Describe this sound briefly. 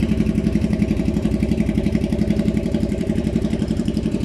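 Ducati Diavel's V-twin idling through a very loud aftermarket exhaust, a steady pulsing throb.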